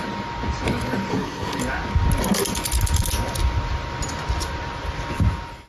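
Steel locking pliers clicking and clinking against a threaded stud, with a quick cluster of metallic clicks about two and a half seconds in.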